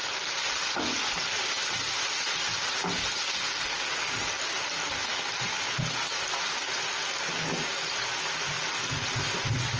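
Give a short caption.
Onions frying in hot oil in a nonstick pan, sizzling steadily while a plastic spatula stirs them, with scattered taps and scrapes of the spatula on the pan.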